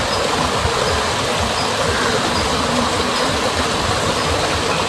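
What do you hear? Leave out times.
Water from a wooden flume pouring onto a turning wooden waterwheel and splashing down, a steady rushing flow.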